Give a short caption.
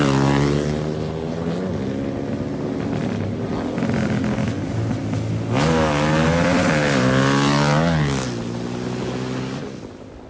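Several modified motorcycles riding in a group, their engines running steadily.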